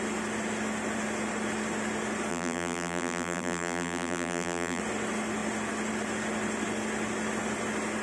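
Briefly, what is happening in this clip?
Log band sawmill running and sawing lengthwise through a large hardwood log on its carriage.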